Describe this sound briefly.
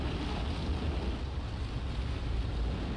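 Rotating brushes and water of a Kleindienst Euro Combi gantry car wash scrubbing over the car, heard from inside the cabin: a loud, steady rush with a deep rumble.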